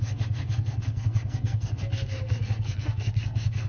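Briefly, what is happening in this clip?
Hand sanding of a painted steel BMX frame.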